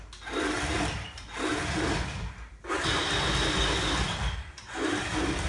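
Two remote-control Steam 'n Speed Thomas toy engines running on a hardwood floor: a rushing, whirring noise from their motors, wheels and loud speakers, which cuts out briefly four times.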